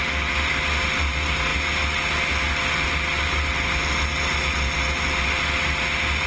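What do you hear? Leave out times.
Cosmos weight-shift microlight trike in cruising flight: its engine and pusher propeller run at a steady drone under a constant rush of air.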